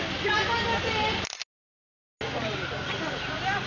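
Voices of performers and crowd with a steady low hum underneath, dropping out to dead silence for under a second about halfway through.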